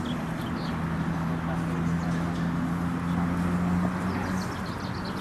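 Outdoor sports-field background of distant, indistinct crowd voices, with a steady low hum that stops near the end.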